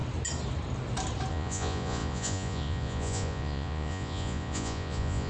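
Light, scattered metallic clicks and taps of a welded exhaust test pipe being worked into place against the car's underbody, over a steady low hum.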